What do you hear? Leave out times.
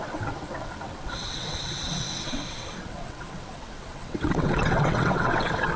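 Scuba diver breathing through a regulator.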